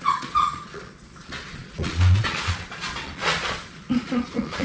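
Six-week-old Labrador Retriever puppies whimpering and yipping at play: two short high whimpers just after the start, a low thump about two seconds in, then scuffling and a quick run of short low sounds near the end.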